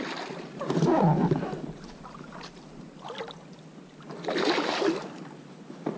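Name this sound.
water splash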